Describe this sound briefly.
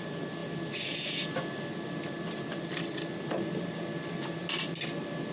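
Spatula stirring chicken in broth in a non-stick pot, clicking and knocking against the pot several times.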